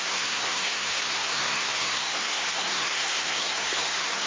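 Steady rain falling, with a few sharper drop ticks now and then.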